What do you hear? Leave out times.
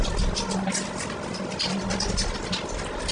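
Crisp, crackly skin and flesh of a whole deep-fried fish being torn apart by hand, heard close up as a run of small, irregular crackles and clicks.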